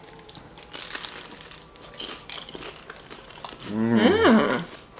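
Crunching as a crisp fried spring roll is bitten and chewed: a run of small sharp crackles. About four seconds in, a loud wordless vocal sound with pitch sliding up and down.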